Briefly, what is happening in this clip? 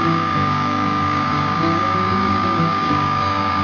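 Caso VC11 vacuum sealer's pump running steadily with a constant whine as it draws the air out of the bag around the meat.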